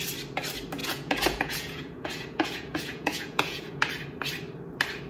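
A spatula scraping melted chocolate and peanut butter out of a bowl, a run of short, light scrapes and clicks about three or four a second.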